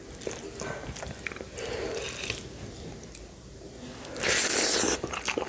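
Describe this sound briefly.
Close-miked eating by hand: wet chewing and mouth clicks, with fingers squishing rice into curry gravy.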